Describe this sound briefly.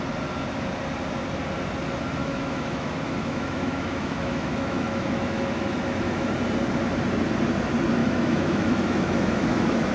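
Speno RR16-M14 rail grinding train travelling slowly past on the track, its diesel engines running with steady tones over the rumble of its wheels on the rails.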